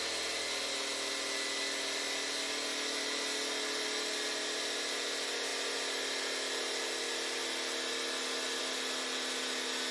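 Small electric air pump running steadily with an even motor whine, pumping up the car's rear air shocks.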